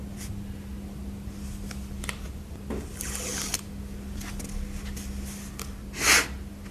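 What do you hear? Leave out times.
Close-up handling of stickers and paper while decorating a journal: irregular crinkles, peels, taps and small scrapes, some louder than others. A steady low hum runs underneath.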